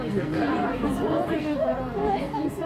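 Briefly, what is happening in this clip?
Several people chattering at once, their talk overlapping into indistinct conversation.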